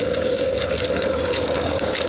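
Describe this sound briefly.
Steady engine and road drone of a moving vehicle: an even hum that does not change.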